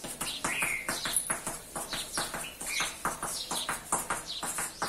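Chalk on a blackboard: quick, irregular taps and short scratches as small plus signs are marked one after another along a chalk line.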